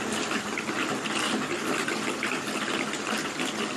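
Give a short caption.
Steady rain falling, a dense even hiss dotted with many sharp drop ticks.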